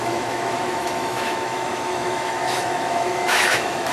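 Motor-driven turntable of an oar-shaft wind-resistance test rig spinning a rowing oar shaft at about 50 RPM: a steady motor hum with faint tones, and a whoosh of the shaft through the air about once a second, loudest near the end.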